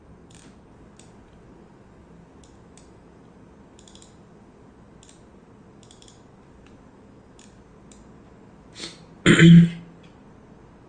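A few faint, scattered computer mouse clicks. Near the end comes a short, loud burst of a man's voice.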